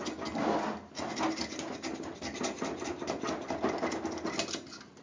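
Old gasket material being scraped off the metal cover bracket of a Taco 1900 series pump in quick, repeated rasping strokes, with a brief pause a little under a second in.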